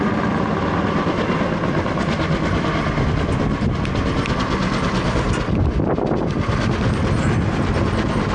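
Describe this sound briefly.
Firefighting helicopter flying overhead with a water bucket on a long line, its rotor chopping steadily.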